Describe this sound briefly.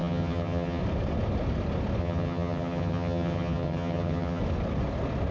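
Heavy diesel engine idling steadily.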